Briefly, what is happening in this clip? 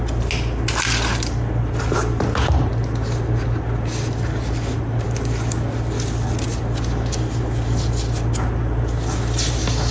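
Hands handling an iPad box and its packaging: scattered light clicks, taps and short rustles of cardboard and plastic, over a steady low hum.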